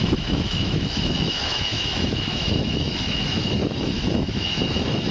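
Twin RD-33 turbofan engines of a MiG-29 SMP fighter on its landing rollout: a steady high whine over a continuous low rumble.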